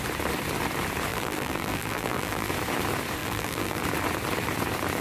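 Heavy rain falling steadily, with many small, close drop hits.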